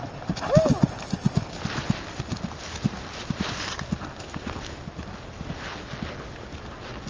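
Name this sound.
horse hooves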